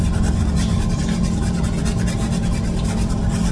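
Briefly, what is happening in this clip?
Nearly dry stencil brush dabbing and scrubbing paint through a plastic stencil onto a small wooden plaque.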